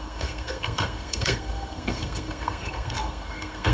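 A few light, scattered clicks and taps as fingers work the side pins and plastic cassette-guide frames of a Sony EL-5 Elcaset recorder's tape mechanism to free it.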